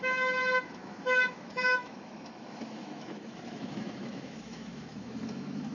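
Vehicle horn giving four short toots at one steady pitch, the second a little longer, over the steady hum of a car driving, heard from inside the cabin. A sharp click sounds near the end.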